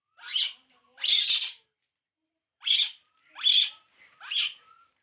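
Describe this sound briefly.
Baby macaque crying.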